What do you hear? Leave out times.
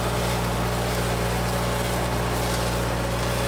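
Diesel engine of a John Deere tractor running steadily under load while pulling a Clemens Bison ripper through vineyard soil.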